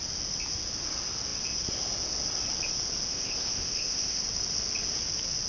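Steady high-pitched insect trill, with faint ticks about twice a second.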